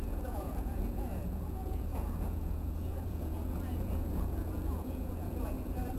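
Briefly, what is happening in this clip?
Running noise of a JR West 103 series electric train heard inside its cab.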